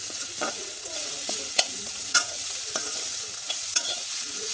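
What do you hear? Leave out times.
Fish pieces sizzling steadily in hot oil in a steel kadhai while a steel spoon stirs them, scraping and clinking sharply against the pan at irregular moments.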